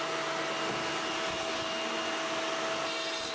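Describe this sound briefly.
High-frequency spindles of a CNC woodworking machining center running with a steady whine and hiss while machining a wooden face-frame stile.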